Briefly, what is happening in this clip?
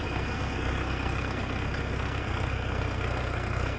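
Mahindra 585 DI XP Plus tractor's 50 hp four-cylinder diesel engine running with a steady low hum.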